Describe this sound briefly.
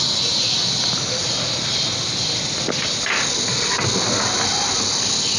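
LG Prime front-loading washing machine beginning its fill for the first rinse.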